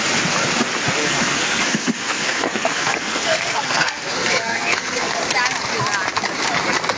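Horses wading through a shallow, fast creek: a steady rush and splash of water, with short knocks of hooves that come more often in the second half as the horses step out onto the gravel.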